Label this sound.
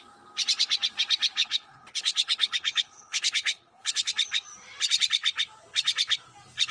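myna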